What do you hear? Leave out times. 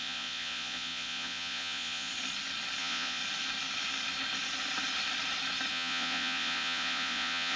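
Stainless steel electric kettle heating water: a steady hiss that grows gradually louder as the water nears the boil.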